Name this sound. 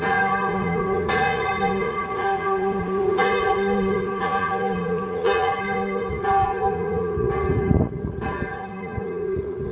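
church bell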